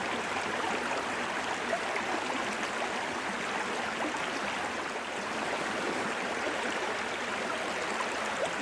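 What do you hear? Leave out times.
Steady rush of flowing water with a fine bubbling crackle in it, even in level throughout.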